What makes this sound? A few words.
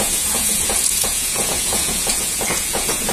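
frying oil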